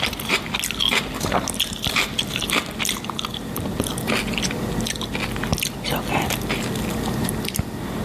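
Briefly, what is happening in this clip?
Close-miked eating: wet chewing with many sharp, crisp crunches as a celery stick and fries dipped in cheese sauce are bitten and chewed.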